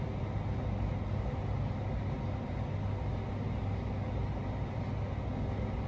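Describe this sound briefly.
Steady mechanical hum with a hiss over it, unchanging throughout.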